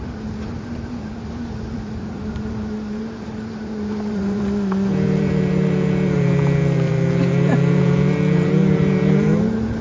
Farewell to Fogo Island Ferry Ramp Chip Stand - Humming billboard at chip stand parking lot
Humming billboard at chip stand parking lot during a windy afternoon. Witnessed / tickled by while waiting for the slowpoke ferry to Fogo Island with Priyanka, Robin, Chris, and Willem.